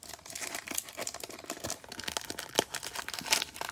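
Foil wrapper of a Panini Mosaic football card pack crinkling as it is torn open by hand: a run of irregular crackles, the sharpest about three seconds in and near the end.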